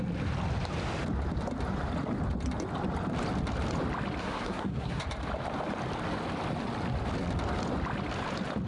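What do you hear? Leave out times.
Personal watercraft (jet ski) engines running at low speed on the water, the low engine note coming and going, with wind on the microphone.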